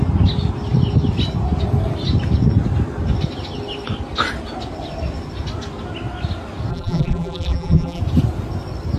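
Small birds chirping repeatedly in the background over an irregular low rumble, with one sharp click about four and a half seconds in.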